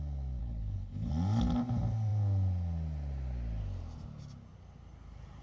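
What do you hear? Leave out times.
Audi S3 8V's turbocharged 2.0-litre four-cylinder engine and exhaust, revved from idle in seven quick blips. Each rev climbs sharply and falls back more slowly.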